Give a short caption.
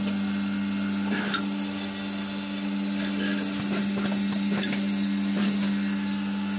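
Automatic glass syringe filling and plugging machine running: a steady hum with continual irregular clicking and rattling of its parts.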